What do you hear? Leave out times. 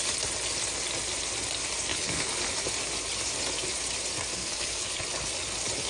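Beef burger patties sizzling steadily in oil on an electric griddle, with a few light clicks and scrapes of a slotted spatula pressing and turning them.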